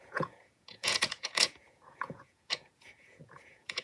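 Green slime in a metal tin being pressed and poked with fingers, making irregular short sticky clicks and crackles, with a denser cluster about a second in.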